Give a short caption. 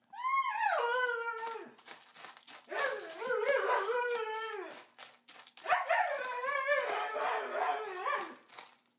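Siberian husky "talking": long, howl-like vocalisations whose pitch slides up and down, in about six drawn-out stretches with short breaks between them. It is the husky's vocal demand for her dinner as it is being prepared.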